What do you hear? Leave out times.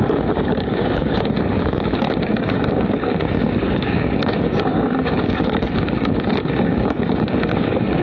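Mountain bike riding fast over a dirt forest trail, heard from a camera on the bike or rider: steady tyre rumble and frame rattle with many small knocks, mixed with wind buffeting the microphone.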